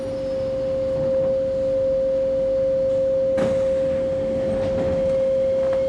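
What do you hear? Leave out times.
Electric metro train heard from inside the car, its traction motors whining in several falling tones as it slows, over rumbling wheel and rail noise.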